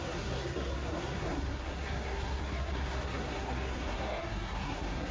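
Steady road traffic noise with people talking.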